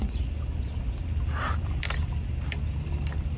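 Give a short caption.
Hooked tambaqui splashing at the water surface while being fought on rod and reel.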